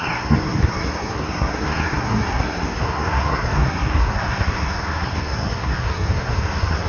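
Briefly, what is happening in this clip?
Early-morning countryside ambience.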